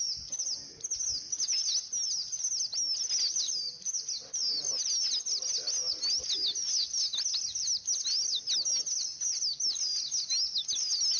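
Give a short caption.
A flock of white-eyes (pleci) chirping noisily and without pause, many quick high-pitched calls overlapping one another. This is a colony lure call of the kind played to attract wild white-eyes.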